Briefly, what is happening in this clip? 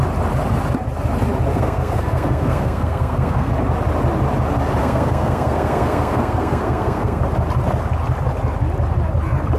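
Shallow surf washing and splashing around the feet, with wind on the microphone, over a steady low, evenly pulsing throb like an idling boat engine.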